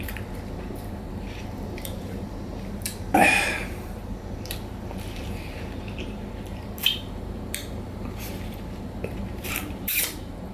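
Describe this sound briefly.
Close-miked mouth sounds of a man sucking and chewing on a lime half: scattered small wet smacks and clicks.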